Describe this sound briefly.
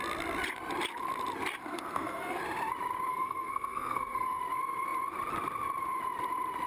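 RC truggy's motor running under throttle as it drives, a continuous whine that rises and falls in pitch with speed.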